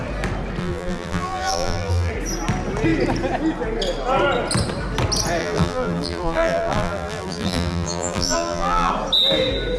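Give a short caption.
Basketball bouncing on a hardwood gym floor during a pickup game, with repeated sharp thuds echoing in the large hall.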